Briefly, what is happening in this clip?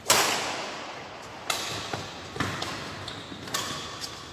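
Badminton rally.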